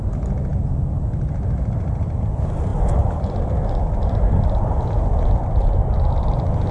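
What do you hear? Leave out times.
Steady low rumble of wind buffeting a helmet camera's microphone.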